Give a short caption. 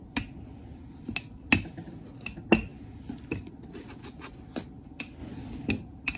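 Wooden rolling pin rolling dough flat on a plastic cutting board: irregular sharp clicks and knocks as the pin and its handles are worked back and forth, over a low steady rumble.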